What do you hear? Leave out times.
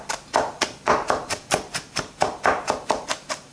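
Cauliflower being chopped with a knife on a cutting board into rice-sized crumbs.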